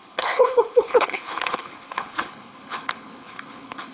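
Small terrier whimpering, a quick run of four short cries about half a second in, followed by scattered clicks and rustles. The dog is crying to be let outside.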